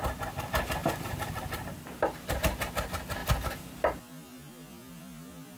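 Chef's knife chopping fresh tarragon on a bamboo cutting board, a quick, irregular run of knocks of the blade on the wood that stops about four seconds in.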